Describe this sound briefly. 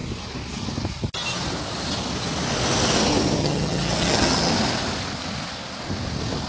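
Highway traffic with loaded heavy trucks and cars passing close by. Engine and tyre noise swell and fade as each passes.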